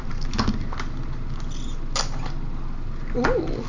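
Cardboard hockey card box being handled and opened by hand: scattered clicks and taps of card stock, with a thump near the end.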